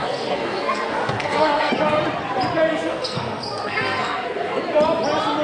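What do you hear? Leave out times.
Basketball game in a gym: a ball dribbled on the hardwood court, with players and spectators shouting and calling out throughout.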